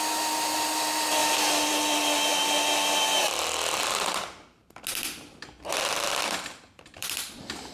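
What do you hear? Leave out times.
Cordless drill-driver turning screws into aluminium extrusion profiles.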